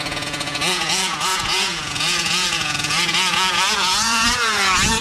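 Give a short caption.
Taylor 50cc two-stroke engine of a 1/5-scale Kraken Vekkta RC truck revving up and down again and again as it is driven.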